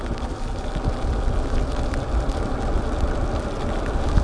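Wind rumbling over the microphone, with the hiss of e-bike tyres on wet pavement, while riding at about 20 mph in the rain. The rumble swells briefly near the end.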